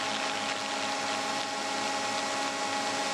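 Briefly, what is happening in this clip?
XK X380 quadcopter's motors and propellers whining steadily, heard from on board.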